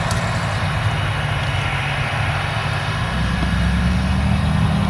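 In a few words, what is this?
tractor engine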